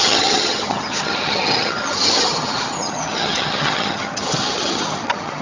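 Close breathing at the microphone: three hissing breaths about two seconds apart, with a few faint clicks and knocks in between.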